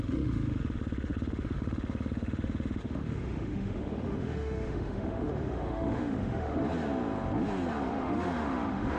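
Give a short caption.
Motocross bike engine revving up and easing off again and again, its pitch rising and falling.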